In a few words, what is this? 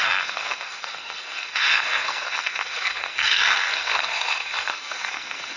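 skis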